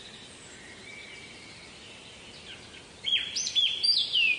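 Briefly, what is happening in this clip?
Several songbirds singing in the open.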